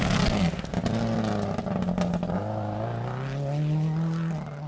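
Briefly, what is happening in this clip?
Two rally cars, one after the other, each coming up a dirt stage at full throttle and passing: engine pitch climbs and drops again with each upshift, over a loud rush of tyre noise at the closest point.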